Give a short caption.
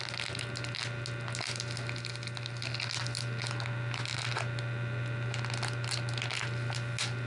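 A glitter pack crinkling and rustling in irregular crackles as it is handled and cut at with blunt scissors.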